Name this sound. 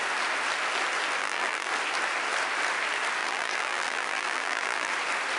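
applause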